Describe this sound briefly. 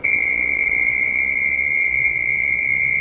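Radioteletype (RTTY) signal from an Icom IC-7600 transceiver's speaker: a high, steady warbling tone as the 170 Hz-shift two-tone signal keys between its mark and space notes, carrying text that the rig decodes on screen.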